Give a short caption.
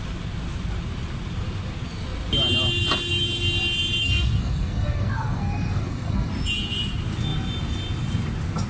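Steady rumble of street traffic.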